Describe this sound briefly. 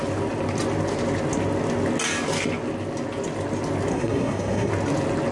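A spatula clinks and scrapes against a stainless steel pan while chicken pieces are stirred.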